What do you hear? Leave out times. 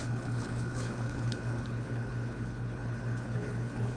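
Blue painter's tape being peeled off the wet epoxy edge of a canvas, giving a few soft, sticky rips and crackles over a steady low hum.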